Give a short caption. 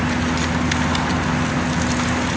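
Steady mechanical background hum with a constant low drone, with a few faint light clicks as food and containers are handled at the table.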